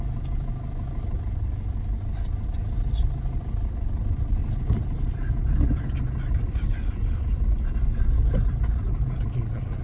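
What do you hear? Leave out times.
A vehicle engine running steadily with a low, even rumble, heard from the vehicle itself.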